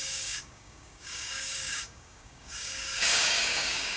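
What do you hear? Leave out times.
Tobu 9000 series electric train pulling away from a stand.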